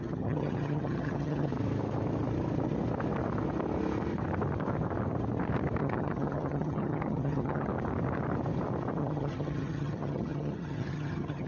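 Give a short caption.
Steady engine drone and road noise of a moving vehicle, heard from on board.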